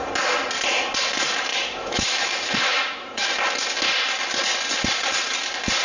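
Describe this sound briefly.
Oxyhydrogen (HHO, Brown's gas) bubbles from water electrolysis popping as a blowtorch flame ignites them at the water's surface.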